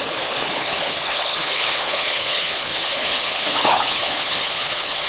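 Freshly added wet chopped tomatoes sizzling in hot oil with onions in an aluminium pressure cooker, a steady loud hiss of frying.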